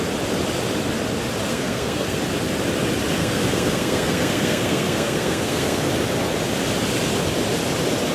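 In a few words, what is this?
ocean waves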